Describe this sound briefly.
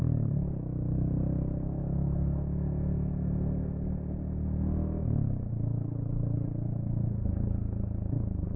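Yamaha XSR155's single-cylinder engine running through a DIY exhaust while riding: the revs climb.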